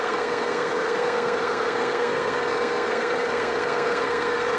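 Metal lathe running steadily while a carbide insert turns down a steel shaft. There is an even hum with a constant tone over a hiss of cutting.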